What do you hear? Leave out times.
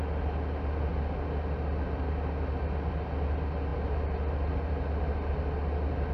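A few light clicks of the dashboard climate dials being turned.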